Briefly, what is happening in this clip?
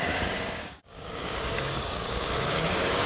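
Toyota Land Cruiser 100's 4.2-litre diesel engine working through deep snow.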